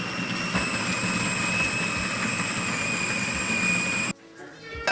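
Electric food processor motor running with a steady high whine while banana flower is sliced through its feed chute; it cuts off suddenly about four seconds in.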